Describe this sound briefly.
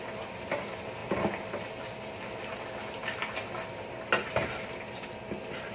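Wooden spatula tapping and scraping against a stainless steel skillet while stirring pork in a simmering adobo sauce: about seven irregular knocks over a faint steady simmer and hum.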